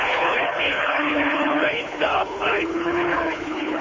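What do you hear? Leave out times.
Formula One race cars passing one after another through a corner, several engine notes overlapping. Each note rises and falls as the cars brake, change gear and accelerate away.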